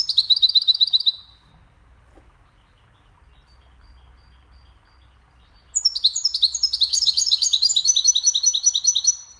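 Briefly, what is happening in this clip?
European goldfinch singing.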